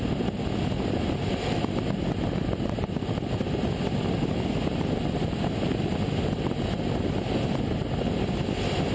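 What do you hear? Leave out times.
Cessna 172M's four-cylinder Lycoming engine and propeller running at a steady drone in flight, heard from inside the cabin.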